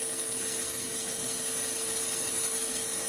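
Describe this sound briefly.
Mini lathe running steadily with a steady whine, its spindle turning at about 615 rpm, while a four-flute end mill in the chuck mills a slot into a metal cylinder held in the toolpost vise.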